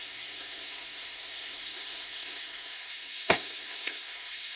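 Mixed vegetables, onions, peppers and grape tomatoes frying in olive oil in a stainless skillet: a steady sizzle. A sharp click about three and a half seconds in, then a fainter one.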